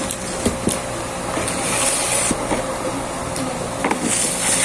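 Rustling and a few light clicks as food packaging is handled close to the microphone, over the steady hum of an electric fan.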